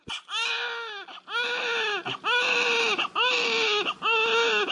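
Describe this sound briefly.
Newborn baby crying in short wails repeated one after another.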